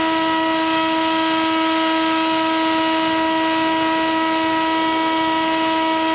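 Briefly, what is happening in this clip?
Sky Surfer RC plane's electric motor and propeller whining at a steady high throttle through a climb, heard from the onboard camera with wind hiss over the microphone.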